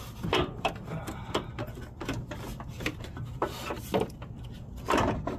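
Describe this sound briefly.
Scattered knocks and clicks of a replacement radiator's plastic end tank and mounting tabs being handled and seated against the car's mounts.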